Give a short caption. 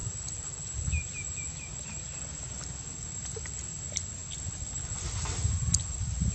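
Outdoor ambience: a steady high-pitched insect trill over a low rumble.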